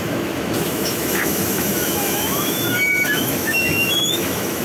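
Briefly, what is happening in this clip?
Steady hum and rumble inside a Trolza Optima trolleybus standing at a stop, with street traffic in the background.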